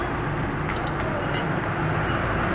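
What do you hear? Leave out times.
Busy street traffic heard from a moving car: a steady mix of engines and road noise.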